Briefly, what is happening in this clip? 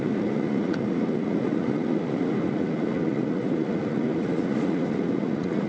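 Steady cabin drone of a jet airliner in its climb after takeoff: engine hum and rushing air, with a steady low tone and a fainter high tone.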